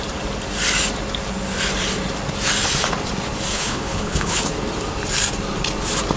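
A brush stroked through a cat's fur, a soft rasp about once a second, each stroke brief.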